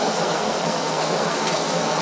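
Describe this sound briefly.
Diesel injection pump test bench running steadily, its drive turning an Isuzu 4JB1 rotary injection pump: a constant mechanical whir and hum with no change in speed.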